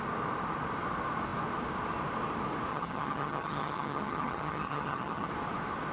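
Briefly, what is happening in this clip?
Steady drone of an underground metro station, a constant rumble with a high whine running through it and a few faint ticks.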